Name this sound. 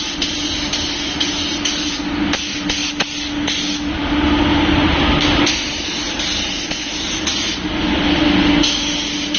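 spray gun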